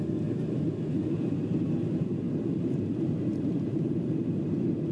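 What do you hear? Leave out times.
Boeing 737-900's CFM56-7B jet engines heard from inside the cabin over the wing: a steady hum.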